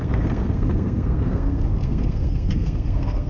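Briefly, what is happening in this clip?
Wind buffeting the microphone of a GoPro Hero 5 Session on a Kona Process 153 mountain bike riding down a stony gravel trail, over a steady rumble of tyres on loose stone. A few sharp clicks and rattles from the bike stand out now and then.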